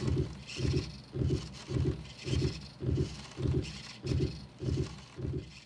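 Sonified heartbeat: a steady run of short, low thumps, about two a second, played back in time with a person's heart beat, with a fainter high hiss underneath.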